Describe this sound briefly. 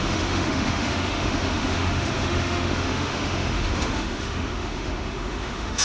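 DINA CATOSA Sansón bus's diesel engine running.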